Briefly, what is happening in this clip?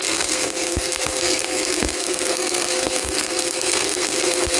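Stick (shielded metal arc) welding arc burning steadily with a continuous crackle and frequent sharp pops, over a steady tone.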